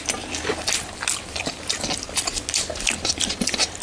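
Close-up eating sounds: people chewing, with soft wet mouth clicks and smacks at irregular intervals and a sharper click about two and a half seconds in.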